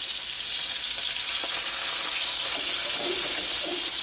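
Steamed Brussels sprouts sizzling in hot bacon fat and butter in a cast-iron skillet: a steady frying hiss with a couple of faint clicks.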